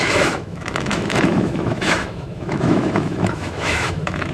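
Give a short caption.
Hands scooping, sifting and crumbling dry cement powder: a gritty rustling and pouring hiss, broken by irregular short crunching strokes as fingers rake through the powder.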